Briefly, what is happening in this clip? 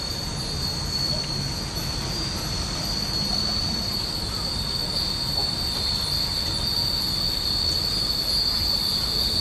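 Many small glass wind chimes (fūrin) jingling together into a steady, high-pitched shimmer that grows louder.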